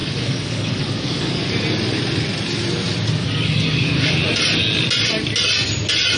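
Metal spatula striking and scraping on a large flat iron griddle (tawa), a run of sharp clacks about two a second starting about halfway through, over a steady low hum.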